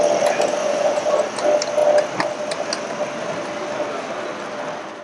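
Butane-fired live-steam Accucraft 13-ton Shay model locomotive running on the track: a steady hiss with an even tone through it and scattered light clicks. The sound fades out about four and a half seconds in.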